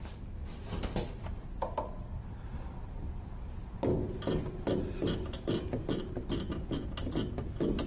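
Small screwdriver clicking and scraping against the metal fittings of a lawn mower carburetor, a few light clicks at first and then a quick run of sharp metallic clicks and taps from about four seconds in.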